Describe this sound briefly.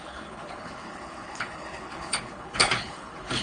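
Irregular metal clicks, taps and scraping of hand tools and a cartridge puller being worked onto a Moen Posi-Temp shower valve.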